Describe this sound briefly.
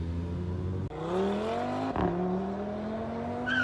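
Tuned cars accelerating past one after another, their engines revving up and dropping back in several rises.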